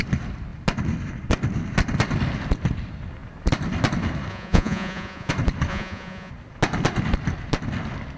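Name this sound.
fireworks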